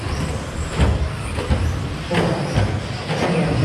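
1/10-scale electric RC stadium trucks with 13.5-turn brushless motors racing on an indoor track: a steady mix of motor whine and tyre noise, with a few sharp knocks, about one, two and a half and three and a half seconds in, from trucks striking the jumps and track boards.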